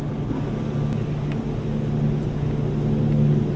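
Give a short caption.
Steady drone of a car engine running, with a low rumble beneath; it starts suddenly and slowly grows louder.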